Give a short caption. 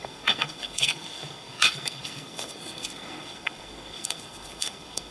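Scattered sharp clicks and taps of a small black plastic battery holder and rechargeable cells being handled and fitted together.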